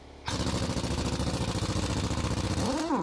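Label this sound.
impact wrench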